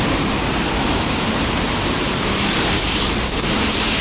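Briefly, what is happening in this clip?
Steady rushing wind and road noise on a bicycle-mounted camera's microphone while riding on a wet road, with traffic passing.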